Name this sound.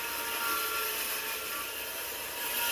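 circular saw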